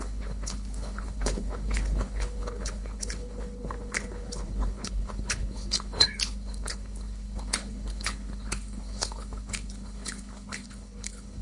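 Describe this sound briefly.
A person eating close to the microphone: crunching bites and wet chewing with many short clicks and smacks all the way through, over a steady low hum.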